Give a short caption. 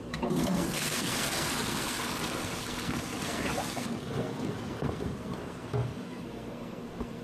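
Tap water spraying steadily into a plastic tub of shishito peppers in a stainless steel sink as gloved hands rub them clean, with a brief break in the flow. Before it, gloved hands work chicken in a tub of flour, a low rumbling rustle; after the water stops, the wet peppers are shifted about in a metal colander with a few light knocks.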